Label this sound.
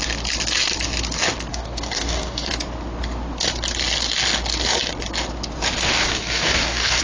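card pack wrapper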